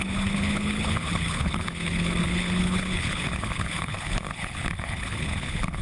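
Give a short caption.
Subaru WRX STI's 2.5-litre turbocharged flat-four engine under hard acceleration on an autocross run. Its note climbs again and again and drops back as the driver goes on and off the throttle between cones, over a steady rush of wind and road noise on the exterior-mounted camera.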